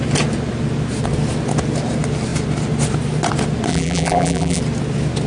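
A stack of Pokémon trading cards handled and slid against one another: faint rustling with a few light clicks as the cards are flicked and squared, the clearest about half a second in and twice more around the middle.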